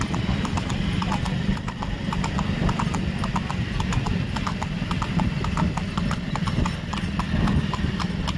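A horse's hooves on asphalt in a fast trot, a quick run of clip-clop hoofbeats as it pulls a two-wheeled cart, over a steady low rumble.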